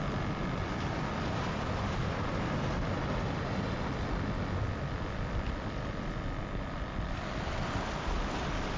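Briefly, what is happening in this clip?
Wind buffeting the microphone over the sound of sea waves, with a faint steady hum beneath.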